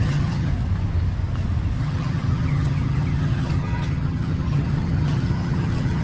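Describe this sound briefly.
Street traffic ambience of motorbikes, cars and tuk-tuks, under a steady low rumble of wind buffeting the microphone.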